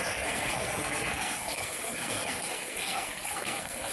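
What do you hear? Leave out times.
Steady rush of shallow creek water flowing over riffles.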